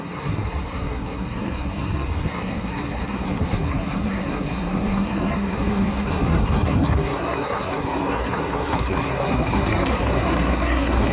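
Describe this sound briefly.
Scania R420 truck's diesel engine idling steadily.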